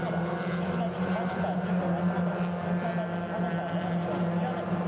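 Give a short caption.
Mazda Roadster race cars' four-cylinder engines running at race speed through a corner, several engines overlapping, their pitches rising and falling as the cars pass.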